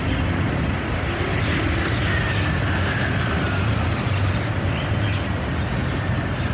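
Distant, steady low rumble of a Gulfstream G-V business jet's twin Rolls-Royce BR710 turbofans after a flyover, with a few faint bird chirps.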